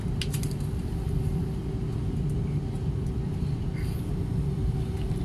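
Jet airliner's engines heard inside the cabin while taxiing: a steady low rumble with a constant hum. A few light clicks about half a second in.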